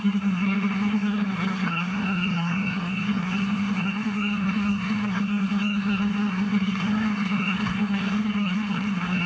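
DJI Phantom quadcopter hovering, its four motors and propellers giving a loud, steady hum with a high whine that wobbles slightly in pitch, heard up close from the camera mounted on the drone itself.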